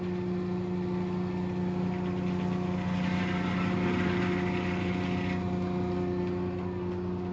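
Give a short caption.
Corley circle sawmill running steadily under engine power.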